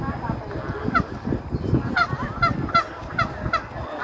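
A goose honking: a string of short, repeated honks, about two a second through the second half.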